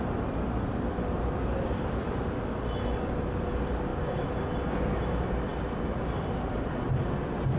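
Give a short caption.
Indistinct murmur of distant voices over a steady background hum.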